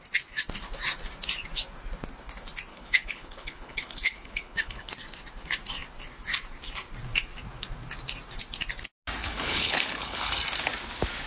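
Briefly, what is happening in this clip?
Cats chewing food at close range in three clips.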